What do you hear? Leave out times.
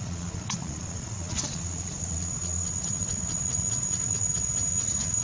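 Steady high-pitched drone of insects.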